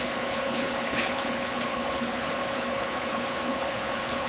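A steady mechanical hum holding a few even tones over a low noise haze, with a few faint short clicks and scratches about a second in and once near the end.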